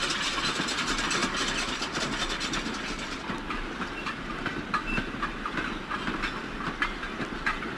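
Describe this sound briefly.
A steam-hauled goods train rolling slowly past, its wagons clicking and clanking over the rail joints, with a hiss of steam.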